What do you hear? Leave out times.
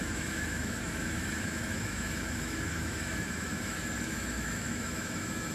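Steady machine hum and high hiss of welding work on a steel frame, with an engine-driven welder-generator running.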